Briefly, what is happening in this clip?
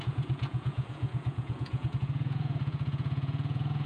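Motorcycle engine running as the vehicle rides along, with a steady low hum that dips briefly in pitch a few times.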